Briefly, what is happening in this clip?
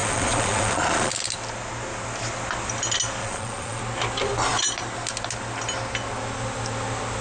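Click-type torque wrench ratcheting in short strokes on the hammer mill rotor's center hub bolt, with scattered sharp metallic clicks and clunks over a steady low hum. The bolt is being run down to its set 80 foot-pounds, where the wrench clicks.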